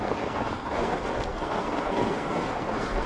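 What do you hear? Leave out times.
Steady rushing noise of a fat bike ridden over a frozen, rutted trail: the wide tyres rolling and wind over the microphone.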